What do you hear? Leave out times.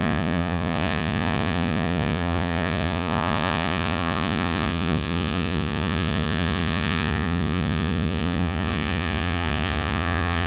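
Two nine-cylinder air-cooled radial engines (Shvetsov ASh-62IR) of a 1949 Lisunov Li-2 running at low power with their propellers turning as the aircraft taxis.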